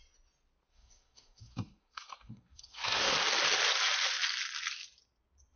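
A person chewing a mouthful of burrito with crunchy tortilla strips, giving small wet clicks and crunches. About two and a half seconds in, a loud rushing noise lasts about two seconds.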